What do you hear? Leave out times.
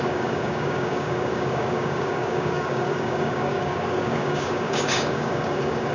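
Sharp metallic taps and knocks as an aluminium knob casting is set and seated in a lathe chuck.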